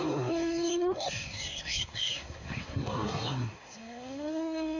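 Lionesses calling: two long, level-pitched calls, one near the start and one near the end, with a call that falls in pitch between them. Small birds twitter in the background.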